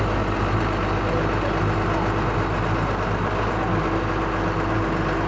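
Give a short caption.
Steady running of a vehicle engine: an even rumble with a faint steady hum through it.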